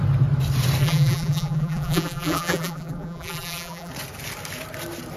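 Plastic-bagged circuit boards crinkling and rustling as they are pressed and shuffled into a cardboard box, with a few sharp clicks. A low steady hum runs underneath and stops about three and a half seconds in.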